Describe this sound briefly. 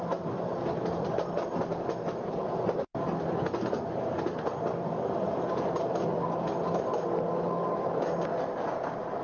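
Narrow-gauge train running, heard from its open carriage: a steady rumble of wheels on rails with clacking over the rail joints.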